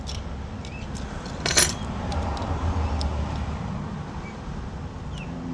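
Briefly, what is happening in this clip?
Small metal clicks and rattles of a replacement glove box lock cylinder and its key being worked by hand, tested locking and unlocking.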